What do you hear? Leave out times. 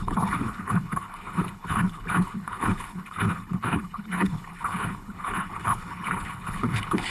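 Optimist dinghy's hull slapping and splashing through choppy water under sail, heard as a constant wash broken by many irregular knocks and splashes.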